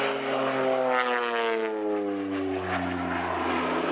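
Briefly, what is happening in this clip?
North American OV-10 Bronco's twin turboprop engines and propellers droning steadily through a display pass.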